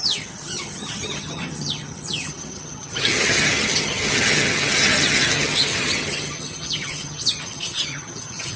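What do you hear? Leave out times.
Small birds chirping outdoors with many short, quick calls.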